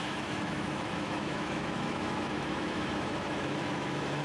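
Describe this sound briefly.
Automatic knife grinding machine running, its row of polishing wheels working blades clamped along a rail, with a loud, steady mechanical noise and hum.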